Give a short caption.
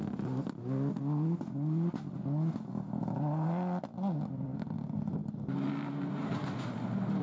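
Subaru Impreza rally cars' turbocharged flat-four engines at full stage pace, in a run of short clips. The revs climb and drop quickly through gear changes and throttle lifts, and one car swells in as it approaches.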